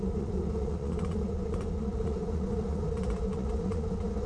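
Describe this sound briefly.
Onboard sound of a vehicle cruising at an even pace: a steady engine drone over low road and tyre rumble.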